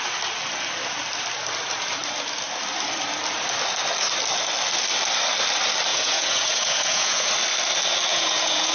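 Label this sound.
model train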